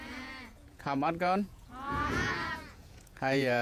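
Cattle mooing: a faint drawn-out moo at the start, then a louder, breathier moo about two seconds in.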